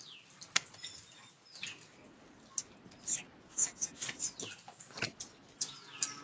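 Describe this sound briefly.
Birds chirping.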